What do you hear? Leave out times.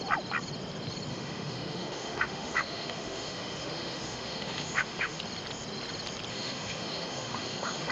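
Outdoor field ambience: insects chirping in a high, steady, evenly repeating pattern over a soft hiss.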